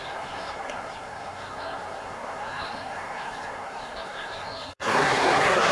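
Small birds chirping faintly over quiet outdoor ambience, with many short high chirps. About four and a half seconds in, an abrupt cut brings a much louder steady rushing noise.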